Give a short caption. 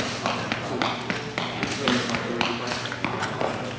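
Fast, irregular patter of a boxer's quick foot strikes on a rubber gym floor as he runs an agility-ladder footwork drill.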